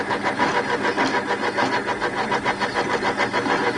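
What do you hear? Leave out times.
Warco WM180 mini lathe running at 732 rpm with its gear cover off, the freshly cut 100-tooth Module 1 change gears meshing in the exposed gear train. It makes a steady mechanical clatter with a fast, even pulse.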